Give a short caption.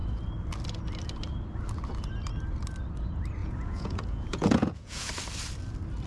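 Steady low wind rumble on the microphone with scattered clicks and knocks from pliers and tackle as a fish is unhooked in a kayak.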